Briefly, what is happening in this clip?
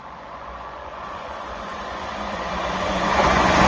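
A Class 323 electric multiple unit approaching and running close past.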